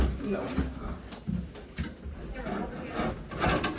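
Knocks and scrapes of a large plastic storage tote being handled against a wooden pull-down attic ladder, with a sharp knock at the start and another near the end.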